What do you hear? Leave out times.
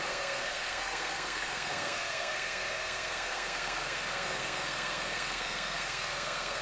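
Makita JR3050T corded reciprocating saw running at full speed, its long Bosch S 1531 K wood blade cutting steadily through a thick timber beam. The motor and blade strokes make a loud, even, unbroken noise.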